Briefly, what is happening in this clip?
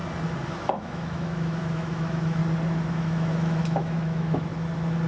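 Turntable turning a steam locomotive: a steady machine hum that stops and starts a few times.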